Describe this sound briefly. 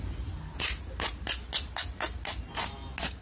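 A small file rasping back and forth along the freshly cut rim of a tomato paste can, knocking off the burrs.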